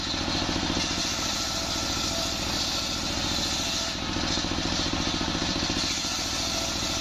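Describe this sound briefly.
Belt-driven circular saw bench powered by a stationary single-cylinder diesel engine, running steadily while its blade rips jackfruit-wood planks lengthwise, the cutting noise swelling and easing as each board is fed through.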